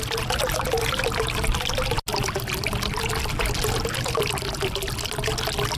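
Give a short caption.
Steady trickling, pouring water with small gurgles running through it, broken by two momentary dropouts.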